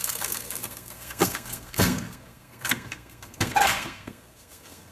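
Sheet-metal access door on an MEP-004A military diesel generator's enclosure being unlatched and handled: a few sharp metallic knocks and latch clicks over rustling handling noise.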